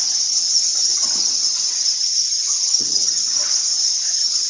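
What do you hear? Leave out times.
A steady high-pitched insect chorus.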